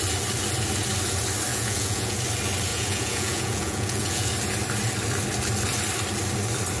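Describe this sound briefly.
Pork chops sizzling steadily in a frying pan on a gas burner, over a steady low mechanical hum.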